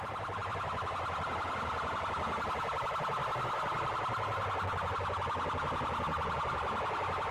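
A massed array of PA horn loudspeakers blasting a loud, distorted siren-like tone that pulses rapidly. It starts suddenly and holds steady.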